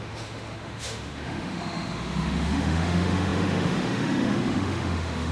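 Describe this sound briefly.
Diesel garbage truck running as it drives down the street.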